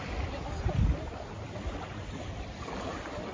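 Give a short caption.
Wind buffeting the microphone in gusty low rumbles over the wash of small waves lapping on a sandy shore.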